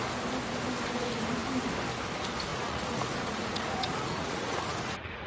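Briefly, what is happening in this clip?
Heavy rain falling steadily, with faint voices underneath.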